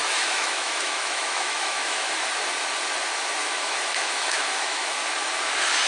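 Steady background hiss of room noise, with a faint click about four seconds in.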